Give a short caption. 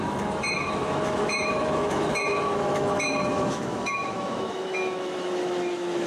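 Trinity Railway Express bilevel commuter train arriving and rolling past at low speed.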